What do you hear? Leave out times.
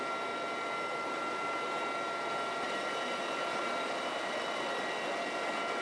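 Steady cabin noise of an MH-53E Sea Dragon helicopter in flight: a rushing hiss with several high, steady whines over it. The lower part of the noise cuts in and out abruptly a few times.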